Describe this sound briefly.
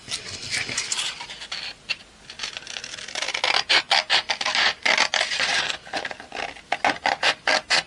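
Scissors snipping through paper and card.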